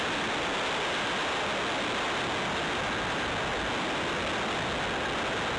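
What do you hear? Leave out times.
Loud, steady wind rush on the microphone of a camera moving along a road, an even roar with no distinct events that covers any traffic sound.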